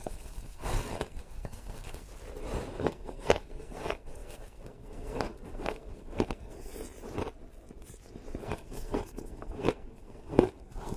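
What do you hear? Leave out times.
Biting and chewing of packed shaved ice: a dense, irregular run of crisp crunches as chunks of ice are bitten off and crushed between the teeth.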